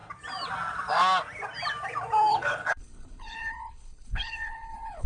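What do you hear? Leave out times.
A flock of greylag geese honking, many calls overlapping.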